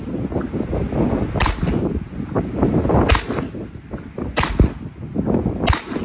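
Four single shots from a Ruger Mark IV Lite .22 LR semi-automatic pistol, fired at an unhurried pace, roughly one and a half seconds apart.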